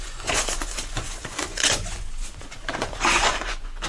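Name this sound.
card packs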